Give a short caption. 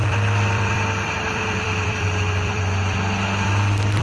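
Motorcycle engine running under way, heard from a camera mounted on the bike, with road and wind noise. Its note rises and falls as the rider opens and closes the throttle.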